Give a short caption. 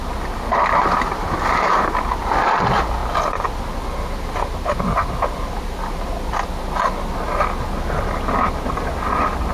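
Cheetos Cheddar Jalapeno cheese puffs being crunched and chewed, with the snack bag crinkling, heard as a run of small irregular crackles and clicks.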